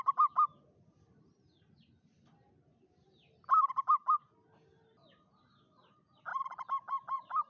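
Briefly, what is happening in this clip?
Zebra dove (Javanese perkutut) cooing.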